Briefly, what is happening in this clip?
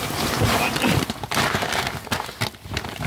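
Plastic bags, plastic packaging and cardboard boxes rustling and crinkling as they are pulled about by hand, with many sharp crackles and knocks throughout.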